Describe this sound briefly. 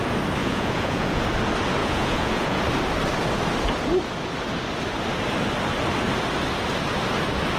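Whitewater rapids rushing: a steady noise of churning river water.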